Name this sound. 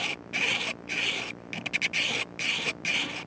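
file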